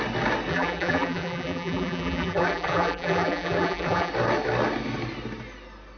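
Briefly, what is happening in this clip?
Electric hand mixer running, its beaters whipping double cream in a stainless steel bowl.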